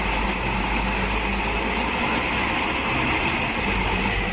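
Mitsubishi Fuso dump truck's diesel engine running steadily as its hydraulic tipper raises the bed.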